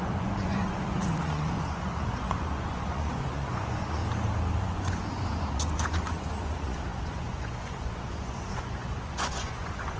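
A low, steady rumble of motor traffic, with a few short clicks.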